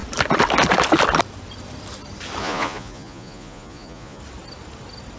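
A quick run of clicks and rustles from handling for about two seconds, then one short rustle around two and a half seconds in. After that only faint outdoor background with a faint insect chirping at an even pace.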